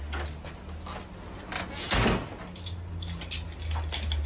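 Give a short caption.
A hotel room door being worked.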